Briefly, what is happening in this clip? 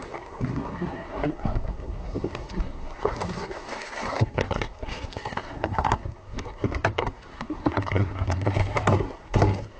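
Irregular knocks, clatter and rustling as gear is handled on a fiberglass boat deck: a deck hatch lid is opened and a bag is handled.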